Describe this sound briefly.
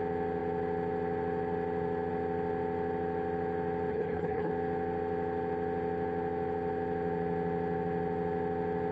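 Powered parachute's engine and propeller running at a steady cruise setting, heard from on board the aircraft: an unchanging drone made of several steady tones over a bed of noise.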